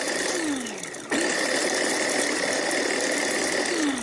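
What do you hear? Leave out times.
Small electric food chopper pulsed about half a dozen times, grinding dried catnip leaves and stems. The motor whirs up sharply at each press and its pitch falls as it coasts down.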